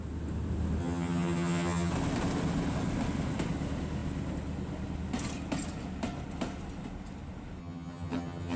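Small diesel shunting locomotive passing close by with its engine running, the hum swelling and then fading as it goes away. From about five seconds in, the passing coaches' wheels click over rail joints in pairs.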